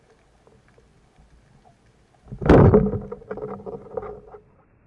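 Wooden band speargun firing underwater: one sharp loud crack as the rubber bands release and the shaft shoots out, followed by about two seconds of rattling clicks over a low hum.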